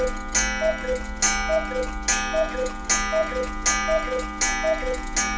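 Hönes Black Forest cuckoo clock calling the hour with its bellows cuckoo. It gives about eight two-note cu-ckoo calls, high then low, a little under a second apart, each with a click from the mechanism.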